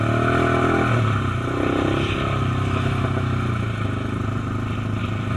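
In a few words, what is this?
ATV engine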